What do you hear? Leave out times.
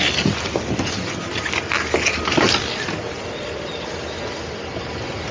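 Towboat's outboard engines idling with a low steady hum, under a series of knocks and thumps from people moving about and handling gear on the boat deck.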